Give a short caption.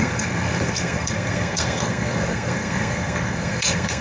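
Sharp, scattered clicks and knocks from bar clamps being slid onto and tightened across a wooden bench frame during a dry fit, about half a dozen in all, over a steady low hum.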